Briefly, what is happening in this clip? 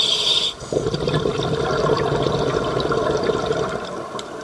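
Scuba diver breathing through a demand regulator underwater.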